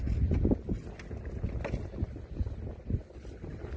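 Wind buffeting the microphone aboard a fishing boat at sea: a heavy, low rumble that rises and falls unevenly in gusts.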